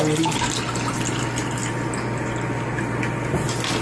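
Juice being poured from a blender jug into a drinking glass: a faint, steady liquid pour. A light tap comes near the end.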